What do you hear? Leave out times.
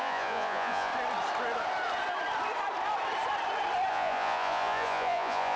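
Loud, sustained cheering and shouting from a large crowd, many voices at once, celebrating the Falcon 9 first stage's successful landing on the droneship.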